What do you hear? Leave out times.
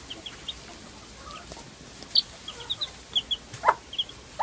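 Young chicks peeping faintly and almost without pause, in rapid runs of short high notes that each drop slightly in pitch.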